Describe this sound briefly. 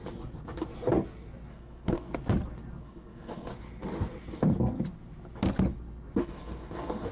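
Shrink-wrapped Panini Black Gold football card boxes being set down and shifted on a table mat.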